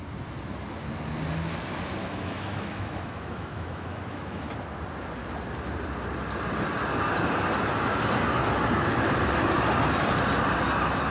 Poznan, downtown, Roosevelt street - in front of construction site
recorded at a tram stop, next to a big construction site of a new tram station. various sounds of construction workers moving and dropping building materials, shouting commands at each other. lots of traffic, trams passing in front of the mics, people going in all directions.